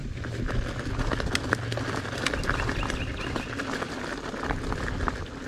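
Mountain bike riding over bumpy grass: tyres running and the bike rattling, with scattered clicks and knocks over a steady low rumble of wind on the mic.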